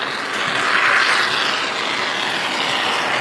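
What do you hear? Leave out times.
Aerosol can of Great Stuff expanding polyurethane foam hissing as the foam is squirted out in beads, the hiss swelling and fading as the flow changes.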